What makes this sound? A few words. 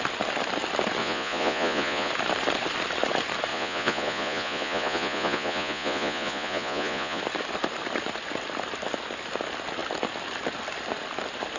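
rain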